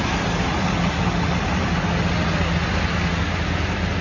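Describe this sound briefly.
Steady low engine hum from a motor vehicle under a constant broad hiss.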